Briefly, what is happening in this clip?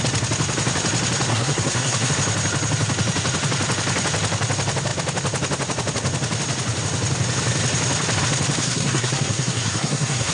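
CH-47 Chinook helicopter's tandem twin rotors turning at speed, a steady rapid chopping of blade slap with a thin high whine held throughout.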